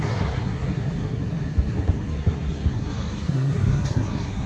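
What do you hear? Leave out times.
Low rumble of a nearby motor vehicle's engine with a steady hum.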